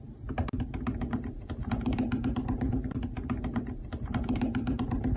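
Rapid, irregular clicking and tapping from a sugar glider, many clicks a second in uneven clusters, starting about half a second in.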